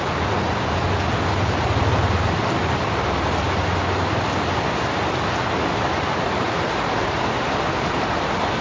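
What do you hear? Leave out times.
Steady rain falling, an even hiss.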